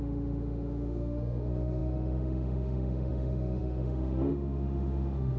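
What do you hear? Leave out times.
Motorcycle engine running under way.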